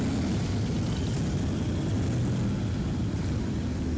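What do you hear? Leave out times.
A steady stream of cruiser and touring motorcycles riding past one after another at low speed, their engines blending into a continuous loud, deep rumble.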